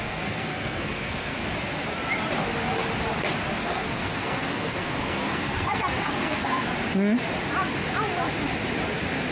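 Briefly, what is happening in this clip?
Steady rush of a waterfall pouring into a plunge pool.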